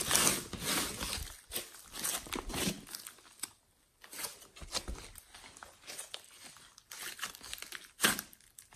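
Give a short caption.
Hands squeezing, folding and pressing a thick glossy slime mixed with clay, foam beads and glitter, giving irregular crackling and squishing in uneven bursts with short pauses.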